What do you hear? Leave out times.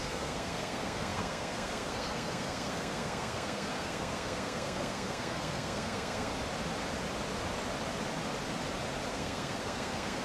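Steady outdoor rushing noise, even and unbroken, with a few faint high chirps.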